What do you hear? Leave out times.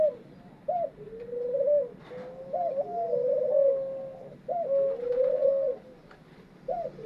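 Captive doves cooing over and over in short, low coos with a rising-and-falling lilt, one phrase after another with brief gaps.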